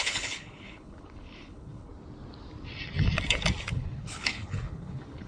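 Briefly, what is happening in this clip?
Fly reel and line worked by hand while playing a hooked trout.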